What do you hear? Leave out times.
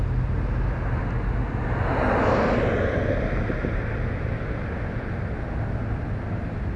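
A vehicle passes by on the road.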